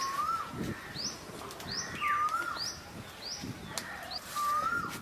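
Birds calling in the trees: a quick run of short rising chirps, and a lower whistled note that rises then dips, three times about two seconds apart. Under them, soft rustling of branches and leaves as a man climbs a drumstick tree, and one sharp crack near the end.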